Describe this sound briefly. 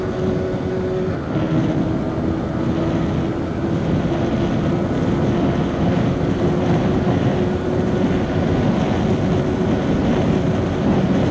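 Yamaha R15 V4's single-cylinder 155 cc engine accelerating at full throttle.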